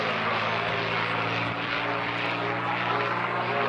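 P-51D Mustang's Merlin V12 engine and propeller running steadily as the fighter rolls and dives overhead.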